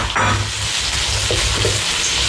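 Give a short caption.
Minced garlic sizzling in hot cooking oil in a wok, stirred with a wooden spatula that scrapes and taps against the pan.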